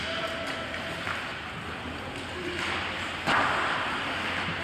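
Arena sound of a youth ice hockey game in play: a steady wash of skating and rink noise, with one sharp crack about three and a half seconds in.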